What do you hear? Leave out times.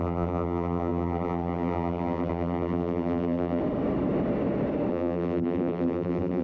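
Bucharest Metro Bombardier train at an underground platform: a loud, steady rail and machinery noise.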